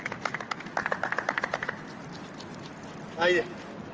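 A few people clapping briefly, a quick irregular run of sharp claps lasting under two seconds, followed by a short shouted call.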